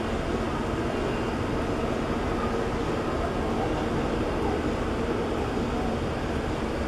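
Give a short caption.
Steady crowd din, many voices blended into a constant noise with no single sound standing out.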